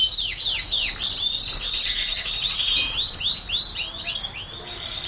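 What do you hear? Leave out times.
Canaries singing: long runs of fast, high repeated trills, one run after another with short breaks.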